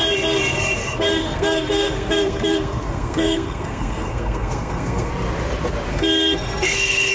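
Vehicle horns honking in street traffic: a quick run of short toots in the first few seconds, then longer held blasts near the end, over the steady rumble of traffic.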